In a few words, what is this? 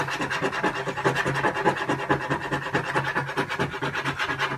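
scratch ticket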